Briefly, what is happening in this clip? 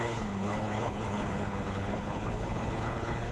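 Go-kart engine running hard under the onboard camera, its pitch repeatedly dropping and climbing again as the kart slows for corners and accelerates out of them, with a hiss of wind and tyre noise underneath.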